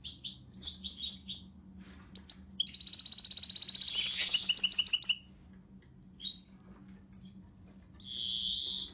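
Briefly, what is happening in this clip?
Mule goldfinch (goldfinch × canary hybrid) singing loudly.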